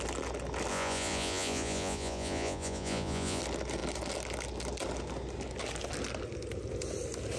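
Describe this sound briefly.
Cooking on a portable butane camp stove.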